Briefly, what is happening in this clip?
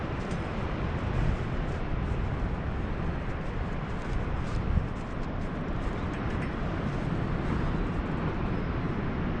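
Wind buffeting the camera microphone, a steady low rumbling rush that rises and falls unevenly. A few light clicks come from climbing gear being handled.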